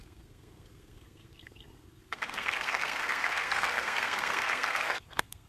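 A steady rustling, scraping noise lasting about three seconds that starts and stops abruptly, followed by a sharp click.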